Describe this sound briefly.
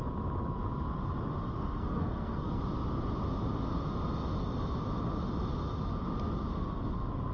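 Sur Ron Light Bee X electric dirt bike under way.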